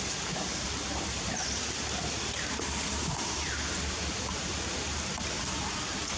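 Steady outdoor forest background hiss, with a few sharp clicks and some faint short falling chirps.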